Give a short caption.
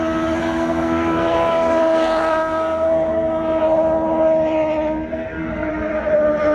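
Car engine held at high revs through a long, tyre-smoking burnout.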